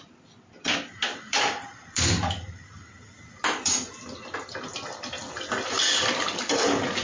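A handful of separate sharp metal clinks and knocks, then a spoon stirring and scraping through thick chicken curry in an open metal pressure cooker, growing louder in the last few seconds.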